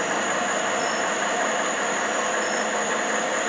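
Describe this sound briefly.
A 2004 Mercury Marauder's 4.6-litre DOHC V8 idling steadily, heard from the driver's seat with the door open.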